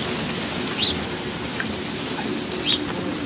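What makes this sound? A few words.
house sparrow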